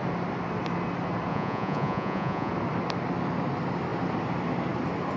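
Steady city street noise with the low, even hum of a parked fire truck's diesel engine idling, and two faint clicks about one second and three seconds in.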